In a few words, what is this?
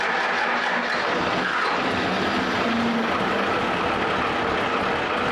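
diesel engine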